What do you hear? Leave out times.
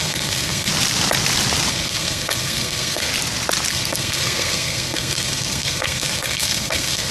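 A hammerstone striking a flat stone held in the hand, as in flint knapping. The strikes are sharp, irregular clacks.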